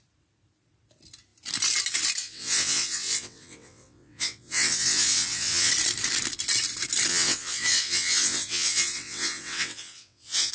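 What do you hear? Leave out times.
Foil wrappers on chocolate coins crinkling and tearing as they are peeled and crumpled by hand, in irregular bursts with short pauses between. Now and then the foil-wrapped coins clink against a clear plastic tub.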